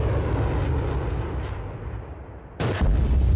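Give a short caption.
A missile streaks away with a whoosh that falls in pitch and fades.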